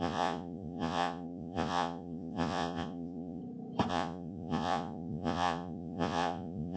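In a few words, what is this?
knife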